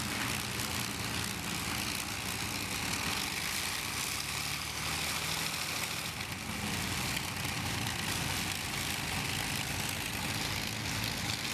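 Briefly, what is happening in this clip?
Avro Lancaster bomber's four Merlin V12 piston engines running, with propeller wash hissing, as the aircraft taxis on grass.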